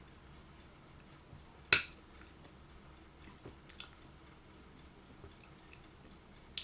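A spoon clicking and scraping against a plate while someone eats: one sharp click about two seconds in, a few softer ones around four seconds, and another near the end.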